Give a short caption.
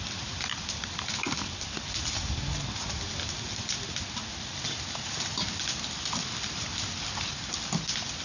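Irregular sharp pops and crackles over a faint steady hiss, from food cooking over a fire.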